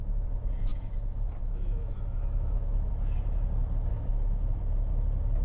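Semi truck's diesel engine and road noise heard inside the cab while driving, a steady low rumble, with one short click about half a second in.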